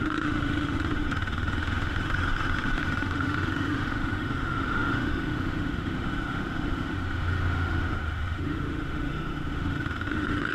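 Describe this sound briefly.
A 450 cc sport quad's single-cylinder four-stroke engine running as it is ridden along a rough dirt trail.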